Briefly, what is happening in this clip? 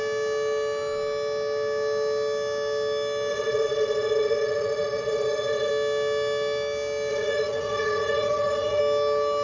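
Federal Signal Model 1 electromechanical warning siren holding a steady tone, blending with other outdoor warning sirens across town.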